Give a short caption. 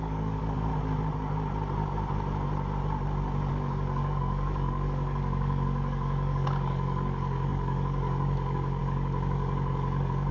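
Yamaha motorcycle engine running at a steady, low road speed in slow town riding, with a thin steady whine above it and road noise underneath.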